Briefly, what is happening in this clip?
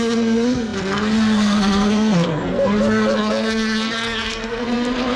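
Rally cars' turbocharged four-cylinder engines at full throttle on a gravel stage, the engine note climbing and dropping again and again through gear changes as the cars pass.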